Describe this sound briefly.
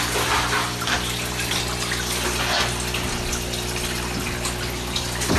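Steady pump-driven running water, trickling and bubbling, over a steady low electric hum.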